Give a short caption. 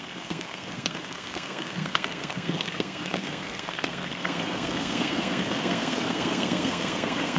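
Meat sizzling and bubbling in a sauce in a wok over a wood fire: a steady frying hiss whose level jumps up or down abruptly a few times.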